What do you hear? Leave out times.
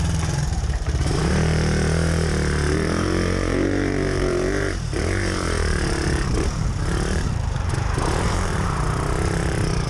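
Honda XRM 125 motorcycle's single-cylinder four-stroke engine, fitted with a 57mm big-bore kit, running on a road test.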